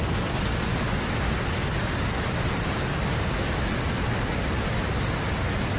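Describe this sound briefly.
Rushing white water of a stepped waterfall in rainy-season spate, muddy water tumbling over tier after tier of rock in a loud, steady rush.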